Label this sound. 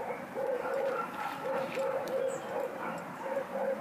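animal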